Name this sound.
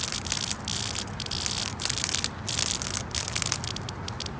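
cicada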